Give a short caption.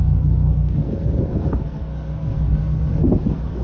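Open-top convertible driving on a dirt road.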